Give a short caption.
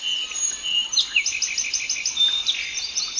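Birds chirping and calling, with many short high notes and rapid trills.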